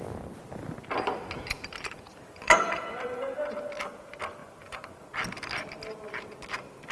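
Pipe wrench working a threaded metal pipe joint tight: a series of metallic clicks and clanks as the jaws grip and slip, with one sharp clank about two and a half seconds in that rings briefly.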